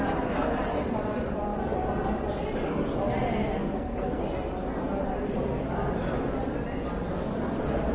bochum, schauspielhaus, kassenfoyer
first theatre foyer with the cashpoint.
recorded june 23rd, 2008 before the evening show.
project: "hasenbrot - a private sound diary"
Bochum, Germany